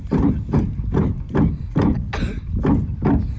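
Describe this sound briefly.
Steady beat of the Tibetan yak-skin boat dance.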